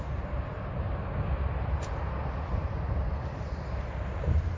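Steady low rumble of a Greyhound coach's engine and tyres heard from inside the passenger cabin while driving, with one short sharp click about two seconds in.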